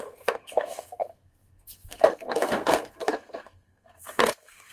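Pink plastic toy car clattering and knocking as it is handled and jostled about by hand, in three spells of rattling with short pauses about one and a half and three and a half seconds in.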